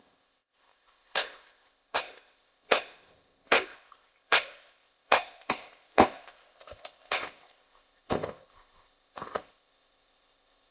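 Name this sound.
bamboo splitting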